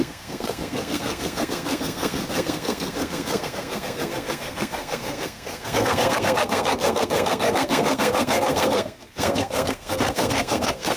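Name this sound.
hand saw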